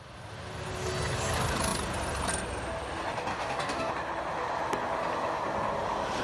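Train running: a continuous rail-vehicle rumble and running noise that swells up over the first second and then holds steady.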